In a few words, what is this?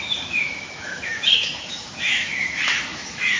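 bird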